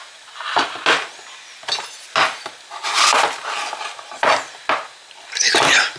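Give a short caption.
Kitchen knife slicing through a large zucchini on a cutting board.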